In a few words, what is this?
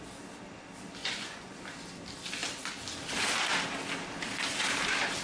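paper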